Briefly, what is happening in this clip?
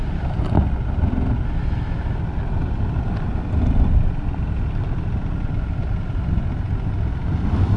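Ford Bronco Sport creeping down a steep rocky slope at a crawl, its engine running low with a few small ticks from the tyres on rock, over a steady rumble of wind on the microphone.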